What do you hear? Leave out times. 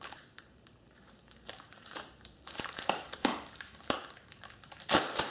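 Cardboard door-frame model held together with clear tape, flexed and shaken by hand.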